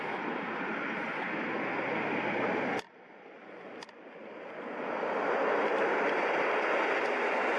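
Twin-turboprop Dornier 228 landing and rolling out on a highway strip: a loud, steady rush of engine and propeller noise. It cuts off abruptly about three seconds in, then builds again and is loudest near the end.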